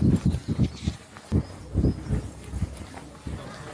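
Footsteps on stone paving: soft low thuds about two or three a second, fading out near the end.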